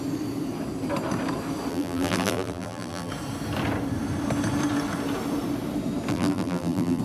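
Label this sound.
freight train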